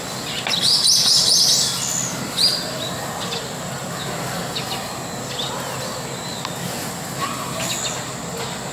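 Small birds chirping: a quick run of high chirps about half a second in, then scattered single chirps over a steady background hiss, with one sharp click near the end.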